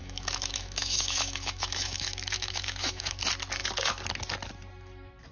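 Foil wrapper of a Pokémon booster pack crinkling and tearing as it is opened by hand. Dense crackling fades out about four and a half seconds in.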